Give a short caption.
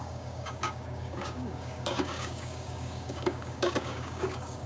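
Long metal spoon stirring ham hocks and sautéed vegetables in an aluminium stockpot, with irregular clinks and scrapes against the pot over sizzling in the hot roux. A steady low hum sits underneath.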